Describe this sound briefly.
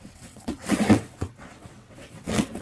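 Cardboard shipping box being gripped and shifted.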